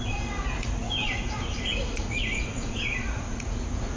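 Small bonsai pruning shears snipping dead stubs off a Chinese elm: four sharp clicks, the first the loudest. A bird chirps in short rising and falling notes in the middle.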